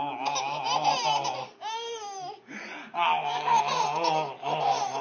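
Baby laughing hard in quick, pulsing belly laughs, with one high rising-and-falling squeal about two seconds in.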